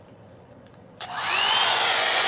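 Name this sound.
hair dryer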